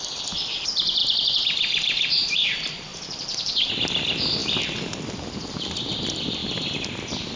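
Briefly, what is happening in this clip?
A songbird singing in the woods: fast high trilled phrases, one ending in a falling flourish, repeated a few times.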